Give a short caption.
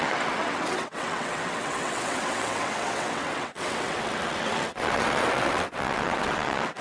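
Street traffic noise: a steady rushing hiss of passing cars, cut by several brief dropouts.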